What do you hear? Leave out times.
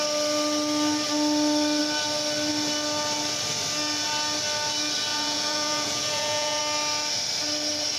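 CNC router spindle running with a steady whine over a hiss as its bit cuts curved grooves into a wooden panel.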